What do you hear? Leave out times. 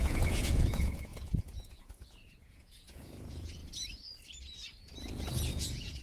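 A flock of Eurasian siskins at seed feeders: wings flutter again and again as birds land, take off and squabble, over constant high twittering chirps.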